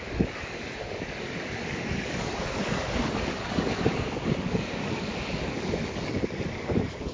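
Sea surf washing and breaking over rocks below a cliff, a steady hiss that swells a little toward the middle. Wind buffets the microphone in low, irregular gusts throughout.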